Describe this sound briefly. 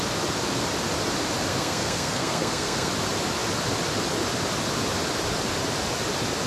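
Steady rushing of a fast-flowing stream: an even, unbroken hiss of moving water with a few faint, short ticks over it.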